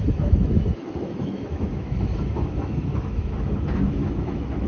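Heritage railway train running along the track, heard from aboard a carriage: a steady low rumble with wheel clatter.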